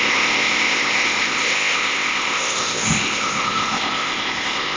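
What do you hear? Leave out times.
Band sawmill running steadily while it cuts a block of acacia wood: a continuous machine drone with the hiss of the blade in the wood.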